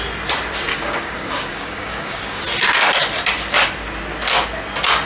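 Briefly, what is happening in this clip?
Handling noise: several light clicks and knocks.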